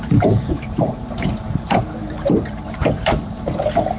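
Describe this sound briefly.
Scattered knocks and clicks of fishing gear against a boat while a hooked fish is being fought on rod and reel, over a low steady hum.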